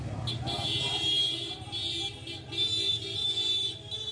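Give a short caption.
Street crowd noise and voices.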